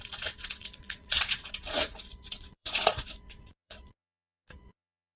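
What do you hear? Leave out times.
A trading-card pack wrapper is torn open and crinkled by hand. There are two brief rustles.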